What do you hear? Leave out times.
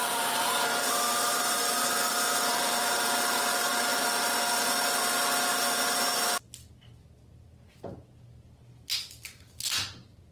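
Bandsaw running and cutting a curve through a glued-up hardwood blank: a steady whine over a hiss.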